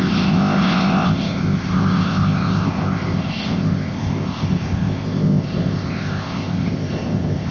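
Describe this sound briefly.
Gulfstream IV business jet's two rear-mounted Rolls-Royce Tay turbofans running at low taxi power as it rolls slowly along the taxiway: a steady low jet hum with engine whine and rushing noise over it.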